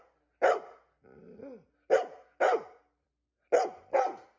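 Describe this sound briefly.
Brown Labrador-type dog barking for a treat.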